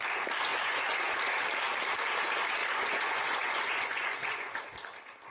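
Audience applauding: a first clap or two, then full applause that fades away near the end.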